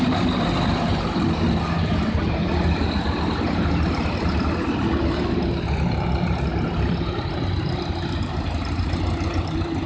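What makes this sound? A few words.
tractor sprayer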